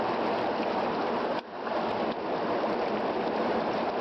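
Rushing river water: a loud, steady rush that dips briefly about one and a half seconds in.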